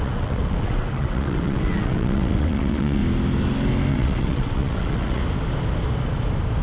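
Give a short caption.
Riding a motorcycle in city traffic: steady wind rush on the microphone over engine and road noise.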